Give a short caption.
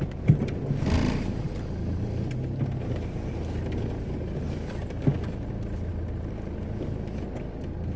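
Car engine and road noise heard from inside the cabin while driving slowly through town: a steady low hum.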